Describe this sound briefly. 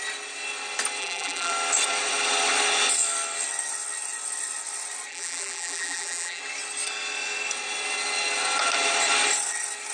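Benchtop bandsaw running and cutting through a thick cedar block along a curved line.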